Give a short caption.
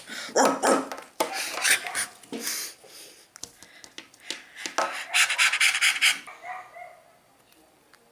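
A person's voice making growling animal noises in short bursts.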